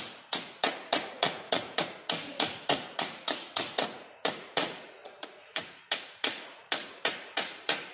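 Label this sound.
hammer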